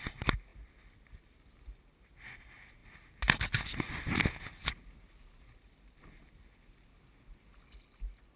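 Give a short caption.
Choppy sea slapping against the hull of a small open boat: two clusters of sharp knocks and splashes.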